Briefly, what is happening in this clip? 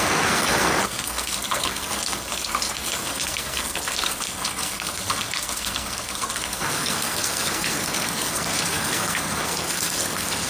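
Heavy tropical-storm rain falling steadily.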